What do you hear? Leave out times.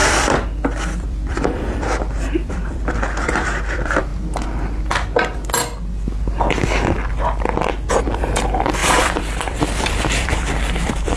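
Close-miked biting and chewing of a chocolate-coated cake, with many short, sharp crunches.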